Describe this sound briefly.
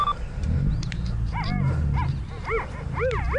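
An animal calling over and over: about ten short calls that rise and fall in pitch.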